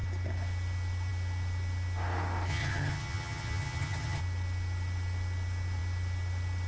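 Steady electrical mains hum, with one brief soft noise about two seconds in.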